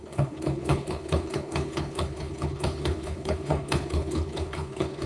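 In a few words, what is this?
sewing machine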